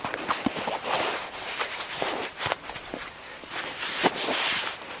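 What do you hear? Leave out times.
A rolled canvas bundle being handled and pressed down on a forest floor.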